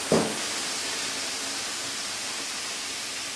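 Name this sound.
sauna stove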